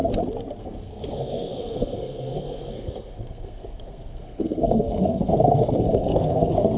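Scuba diver breathing through a regulator underwater: a rumbling, crackling rush of exhaled bubbles, then a quieter pause with a short hiss of inhalation through the demand valve, and a second loud burst of exhaust bubbles starting just before 4.5 seconds in.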